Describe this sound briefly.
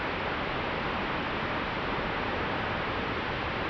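Electric ducted fan of a Freewing F-86 Sabre RC jet running at steady power, heard from a camera on the airframe in flight, mixed with a steady rush of air over the microphone. A faint steady whine runs through the noise.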